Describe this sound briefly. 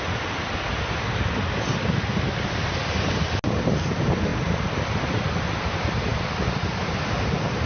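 Wind buffeting the microphone over the steady wash of surf on a sandy beach, with a gusty low rumble.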